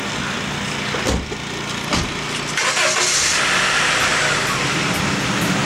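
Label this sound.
car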